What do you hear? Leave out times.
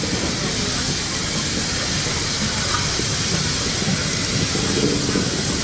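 Steam locomotive hissing steadily, with a low rumble underneath.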